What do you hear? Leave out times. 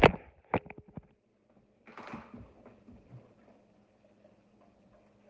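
A phone being handled and set down on a countertop.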